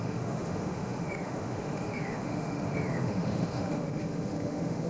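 Steady low rumble of wind and a distant taxiing jet airliner, with a small bird's three short, falling chirps between about a second and a half and two and a half seconds in.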